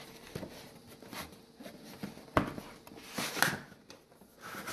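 Cardboard rustling and scraping as a graphics card's retail box is worked out of a cardboard shipping box, with a sharp knock about two and a half seconds in and louder scraping just after.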